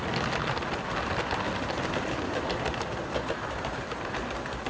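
OO gauge model train, a Bachmann S&D 7F locomotive hauling a rake of coaches, running past on the layout's track. Its wheels click over the rail joints and pointwork, and the sound fades a little as the train moves away.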